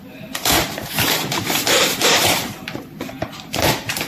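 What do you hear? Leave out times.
Hands working at a well-taped cardboard parcel.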